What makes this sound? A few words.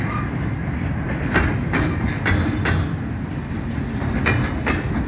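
freight train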